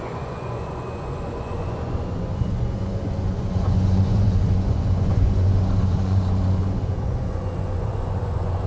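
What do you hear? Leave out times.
Cessna Caravan amphibian's PT6A turboprop and propeller at low power, heard from the cockpit: a steady drone with a high turbine whine.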